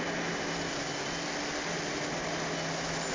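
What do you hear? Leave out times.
Quest Kodiak 100's PT6A turboprop engine and propeller running steadily with rushing air as the plane rolls out fast down the runway after landing.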